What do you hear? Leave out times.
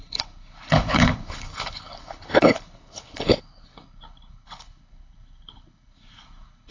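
A few light snips of scissors cutting paper.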